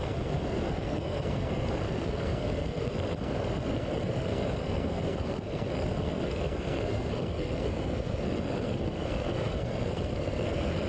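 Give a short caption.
Cessna 208 Caravan's Pratt & Whitney PT6A turboprop engine and propeller running steadily with a rush of airflow past the wing, through the final approach and landing on a grass airstrip.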